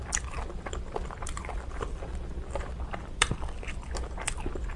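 Chewing and crunching of kimchi, with scattered short crunches.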